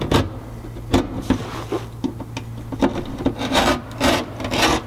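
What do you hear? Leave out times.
Claw hammer repeatedly striking the thin wooden back panel of a cabinet to knock a hole through it: a loud, irregular series of sharp knocks.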